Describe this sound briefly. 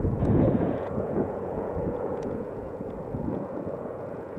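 Westland Wessex HU5 and Sea King helicopters flying past, their twin turboshaft engines and rotors making a steady drone.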